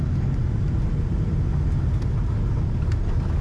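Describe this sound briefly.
Steady low rumble of a Boeing 777-200ER heard from inside the passenger cabin: engine and airflow noise from the aircraft in motion, with faint steady tones over it.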